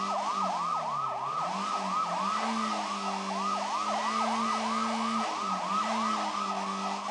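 A vehicle siren in a fast yelp, rising and falling about three times a second, over a low engine drone that dips in pitch twice.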